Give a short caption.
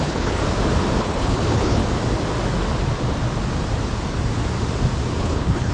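Steady rushing of water from a creek and waterfalls in a rocky gorge, a continuous even noise.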